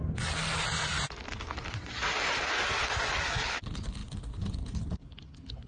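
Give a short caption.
Oil sizzling on a stone slab heated by a wood fire, with a fish fillet frying in it. There are three loud hissing spells, each starting and stopping abruptly.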